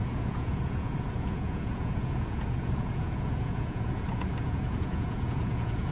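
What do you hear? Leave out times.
Steady low drone of an idling engine, even and unbroken, with a faint steady tone above it.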